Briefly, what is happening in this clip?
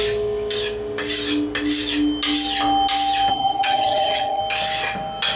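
Steel knife blade stroked back and forth on a whetstone.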